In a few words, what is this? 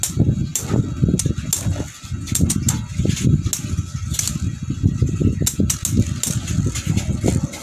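spinning tops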